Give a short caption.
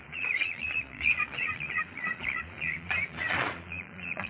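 A crowd of Pekin ducklings peeping without pause, many short high chirps overlapping, over a low steady hum.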